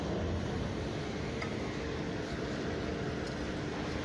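Steady machinery noise with a faint constant hum under it, and a few faint light ticks.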